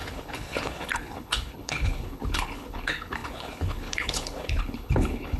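People eating at a table: chewing and crunching, with scattered short clicks and taps of cutlery on plates.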